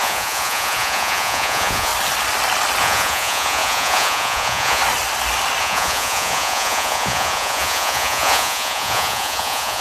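Chicken macaroni with bell peppers and sauces sizzling in a nonstick frying pan as a steady hiss while it is stirred with a spatula, with a few soft knocks of the spatula against the pan.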